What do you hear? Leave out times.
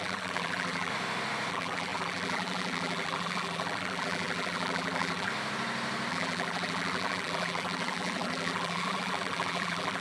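Honda CTX700's 670 cc parallel-twin engine idling steadily.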